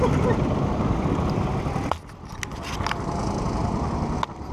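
A go-kart running at low speed: a low, noisy mechanical sound with a few sharp clicks and knocks. It drops off suddenly about two seconds in, builds back up soon after, and dips again after a knock near the end.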